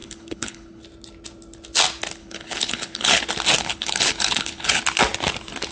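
Foil wrapper of an NBA Hoops trading-card pack being torn open and crinkled by hand. A sharp crackle comes about one and a half seconds in, then dense crinkling of the foil with another sharp crackle near the end.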